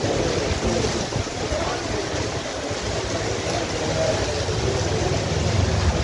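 Heavy rain pouring down onto a paved street and plaza: a steady rushing hiss, with a low rumble of wind on the microphone.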